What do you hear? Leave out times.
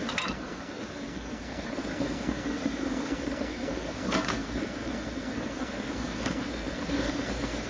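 A small rocky mountain stream running steadily, with water splashing as roots are rinsed in a plastic basin, and a few short sharp knocks.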